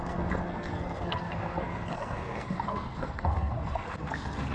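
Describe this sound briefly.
Kayak paddling on a river: steady water sounds from the paddle and hull, with scattered small drips and splashes. Wind thumps on the microphone a few times.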